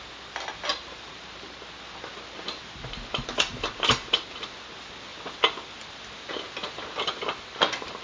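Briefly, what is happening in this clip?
Steel backhoe thumb and its mounting bracket clinking and knocking against a John Deere 270B backhoe boom as they are handled into place.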